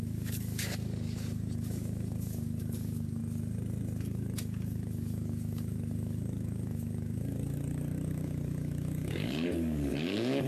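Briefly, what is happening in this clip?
2004 Saab 9-3 sedan's engine heard at the twin exhaust tips, idling steadily.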